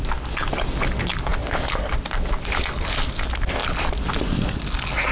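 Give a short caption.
Close-miked chewing of a mouthful of spicy chicken 65 fried rice eaten by hand: a quick run of sharp, wet mouth clicks and smacks.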